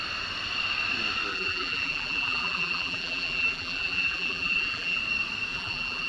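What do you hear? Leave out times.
Two-seat F-16 fighter's turbofan engine whining steadily at taxi power, a high two-tone whine over a soft rush as the jet rolls slowly along the taxiway.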